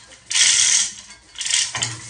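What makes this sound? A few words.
chain hoist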